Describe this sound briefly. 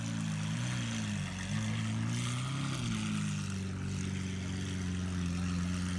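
Lamborghini Aventador SVJ's V12 idling at low speed, with several short, light throttle blips that lift the pitch and let it fall back.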